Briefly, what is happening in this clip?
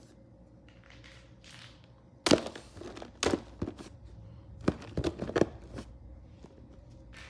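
Small hard plastic toy animal figures clattering and knocking against each other as a hand rummages through a box of them: irregular clicks and thunks, with some softer rustling between them.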